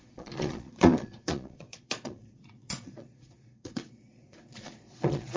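Irregular knocks and thuds of a door and of footsteps going down wooden stairs, over a faint low steady hum from the gas furnace that has just started running.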